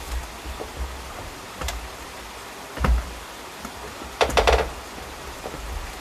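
A few sharp knocks and taps as painting tools are handled at a plastic paint bucket, the loudest a quick run of knocks about four and a half seconds in, over a steady background hiss.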